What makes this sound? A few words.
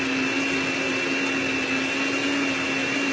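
blender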